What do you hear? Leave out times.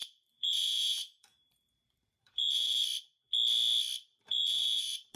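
Fire alarm horn strobes, a System Sensor SpectrAlert Advance P2R and a Wheelock AS, sounding loud, high-pitched blasts in the temporal-three pattern: three blasts, a pause.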